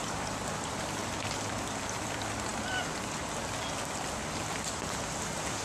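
Steady outdoor background hiss with a faint low hum, broken by one sharp click about four and a half seconds in.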